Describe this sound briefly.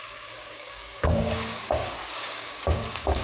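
Chopped onion hitting hot oil in a granite-coated pot and sizzling as it fries.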